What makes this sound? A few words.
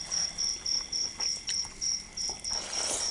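cricket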